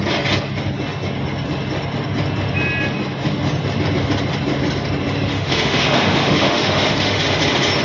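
Hitachi Zaxis 470 excavator's diesel engine running steadily, with a clatter of rock and dirt pouring from its bucket into a dump truck's steel body from about five and a half seconds in.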